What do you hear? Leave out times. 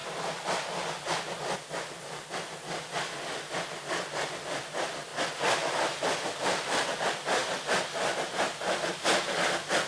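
A train running on rails.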